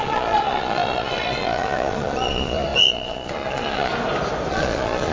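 Voices shouting over an arena crowd. Near the middle, a referee's whistle is blown once for about a second; it is the loudest sound and signals the wrestlers to resume from par terre.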